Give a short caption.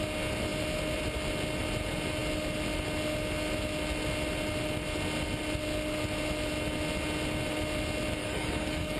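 Brushless electric motor and propeller of a Skywalker FPV model plane, heard from the onboard camera in flight: a loud, steady whine at constant pitch over a rush of wind noise.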